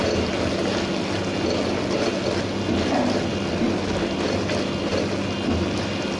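Wooden spatula stirring a wet mix of grated carrots and milk in a non-stick pan: faint, irregular soft scrapes and taps, stopping shortly before the end as the spatula is laid down.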